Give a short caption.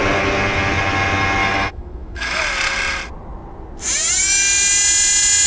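Electric servo motors whirring, as of a robot's joints moving: three bursts.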